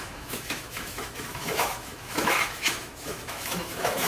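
Stiff cardboard pieces being handled, sliding and scraping against one another as they are lifted from a stack, in a series of swishes and scrapes that is loudest about two and a half seconds in.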